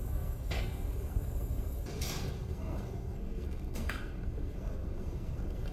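Steady low rumble of a ferry under way, with a few light clicks and rustles from metal serving tongs and plastic condiment packets.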